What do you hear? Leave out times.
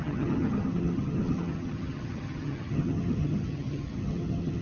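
Thunder rolling in low rumbles over steady rain.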